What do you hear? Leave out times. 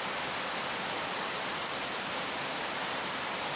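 Steady rush of a tall waterfall pouring down a rock face.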